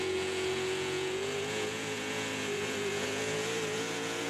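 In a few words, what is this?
pulling truck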